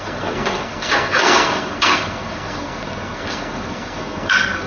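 Kitchen handling noises at a stove: a louder scrape about one and a half seconds in, a sharp knock just after, then two quick clinks of metal cookware ringing briefly near the end.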